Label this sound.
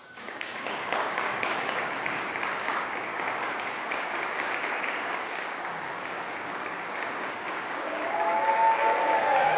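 audience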